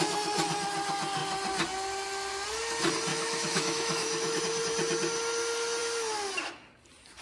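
Hand-held cordless power drill running steadily, turning a line-boring bar, with irregular clicks and rattles over the motor. Its speed sags briefly about one and a half and two and a half seconds in, and about six and a half seconds in it winds down and stops.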